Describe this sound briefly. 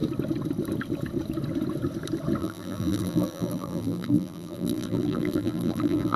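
Scuba regulator breathing heard underwater.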